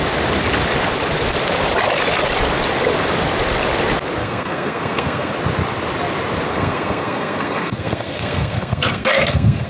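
Shallow river rushing over rocks, a steady hiss of running water, with a few sharp knocks near the end.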